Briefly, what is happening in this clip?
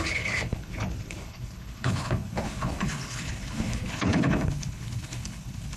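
Wood-burning cookstove: a few scattered metallic knocks and clicks.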